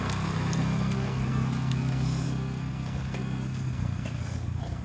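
A steady low engine-like hum, as of a motor idling, with a few light clicks over it.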